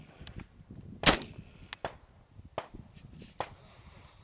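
Rock River Arms LAR-15 rifle firing one loud, sharp shot about a second in, with several fainter gunshots scattered around it.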